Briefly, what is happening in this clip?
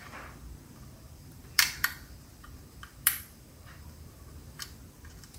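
Scattered small plastic clicks and taps as an optical (Toslink) cable plug is worked into a digital-to-analog audio converter's input, a stiff fit.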